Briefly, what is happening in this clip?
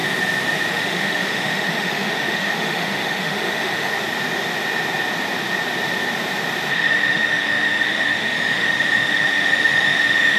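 F-16 Fighting Falcon's jet engine running with a loud, steady high whine.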